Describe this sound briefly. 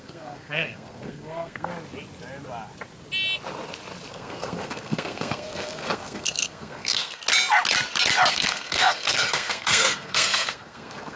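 Rapid gunfire in a cowboy action shooting shoot-off, with steel plate targets clanging and ringing as they are hit.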